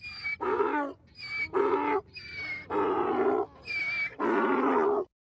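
Donkey braying: four hee-haw cycles, each a short high note on the in-breath followed by a longer, lower note on the out-breath. The bray cuts off abruptly near the end.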